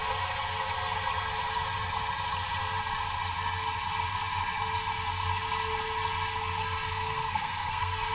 circular street lamp trapped between two ponds
1 January 2014, 14:50